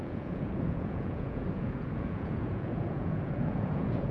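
Boeing 777 twin-jet engines running as the airliner rolls along the runway: a steady low rumble that grows slightly louder.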